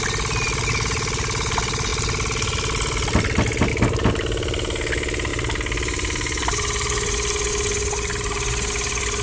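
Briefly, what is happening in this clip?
Small motor of a miniature belt-driven model machine running steadily.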